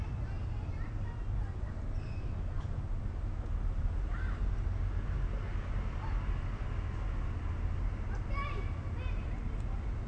Via Pasquale Besenghi, Trieste - remoteness, yard, kids
Trieste, Italy, 7 September 2013